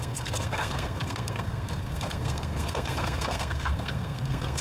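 Electrical wire being fed through a plastic conduit pipe, making irregular light clicks and scrapes, over a low steady hum.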